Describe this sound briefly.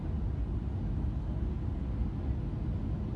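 Jet airliner cabin noise on final approach: steady low rumble of the engines and airflow with a faint steady whine.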